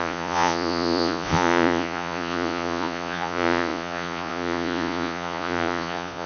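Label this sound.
water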